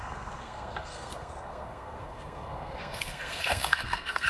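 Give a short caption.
Rustling of dry bankside reeds and grass, with scattered clicks and knocks as a landing net is handled, over a steady low rumble.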